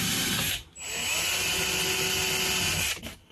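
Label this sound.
cordless drill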